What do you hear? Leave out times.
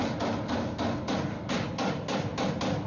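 CNC turret punch press punching holes in sheet metal.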